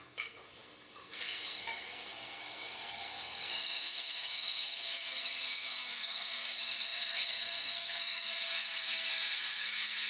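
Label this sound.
electric motor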